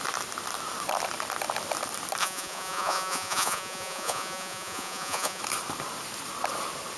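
Thick pummelo rind being pulled and torn off the fruit by a hand in a rubber glove: irregular crackles and small snaps with the rustle of the glove.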